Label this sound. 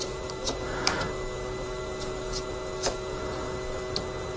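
controller wheel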